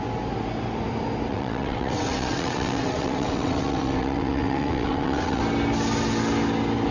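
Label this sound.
subway train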